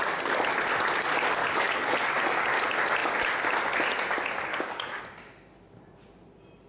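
Audience applauding: many hands clapping together, dying away about five and a half seconds in.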